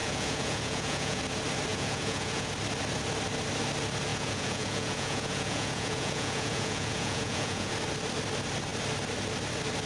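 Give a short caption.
Cabin noise of a single-engine light aircraft's piston engine and propeller, with airflow, running steadily through the final approach and landing.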